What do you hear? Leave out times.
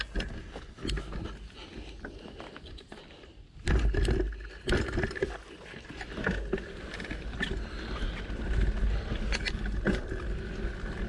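Mountain bike ridden along a dirt singletrack: tyres on packed dirt and a low rumble of air buffeting the camera microphone, with scattered clicks and knocks as the bike rattles over bumps.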